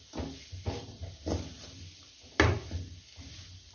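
Wooden spoon scraping and knocking against a metal kadai as thick potato masala is stirred, in several separate strokes; the sharpest knocks come about two-thirds of the way through and near the end.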